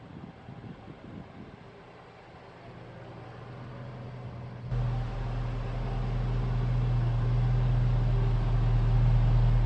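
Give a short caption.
Jaguar XFR's supercharged V8 idling in a garage.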